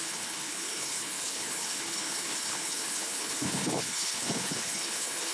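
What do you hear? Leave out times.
Metal lathe running.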